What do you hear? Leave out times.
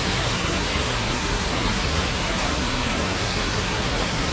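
Rushing whitewater.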